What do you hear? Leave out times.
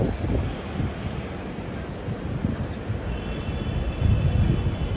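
Street ambience.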